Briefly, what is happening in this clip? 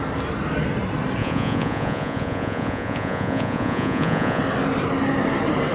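Street ambience: indistinct voices of people talking in the background over a steady low engine hum from a vehicle, with a few light clicks.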